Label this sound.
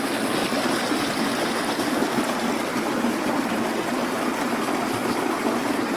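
stream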